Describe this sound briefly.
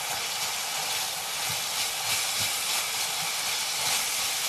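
Minced meat sizzling steadily as it fries in a pan.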